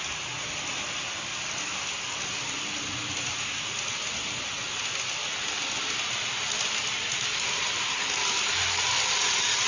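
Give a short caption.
Model train of E127-100 and 115-1000 series cars running past on its track, a steady hiss of wheels and motor.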